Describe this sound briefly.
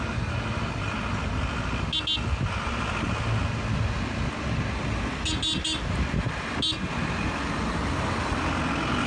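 Lamborghini engines running and revving in a slow convoy.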